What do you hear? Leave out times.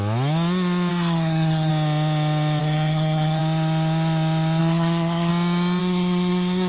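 Husqvarna 576XP two-stroke chainsaw cutting at full throttle into a poplar trunk, its revs sagging briefly a couple of times under the load.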